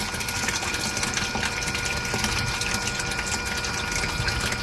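Small electric glycol exchange pump running steadily in a bucket of glycol, a low, even hum with a few thin steady tones, over liquid running through the hoses. Fresh glycol is being pumped into an Alde hydronic heating system while the old glycol drains out.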